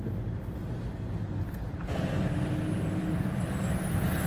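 Bentley Continental's twin-turbo V8 running at low revs, about 2,000 rpm, while the car drives slowly, with road and wind noise through the open top. It gets louder about two seconds in.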